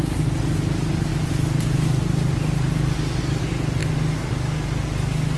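Steady low hum of an engine running at an even pace, with no change in pitch.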